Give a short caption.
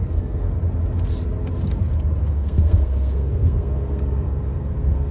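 Car cabin noise while driving: a steady low rumble of engine and tyres.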